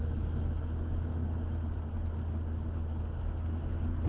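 Steady low drone of a car's engine and road noise, heard from inside the cabin.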